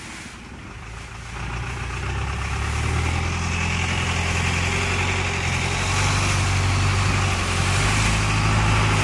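Long-tail boat's engine running, growing louder from about one and a half seconds in and then holding steady, over the hiss of water rushing past the hull.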